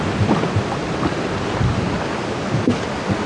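Wind buffeting the microphone over choppy water lapping around a small dinghy drifting with its outboard stopped, with one sharp knock a little past two and a half seconds in.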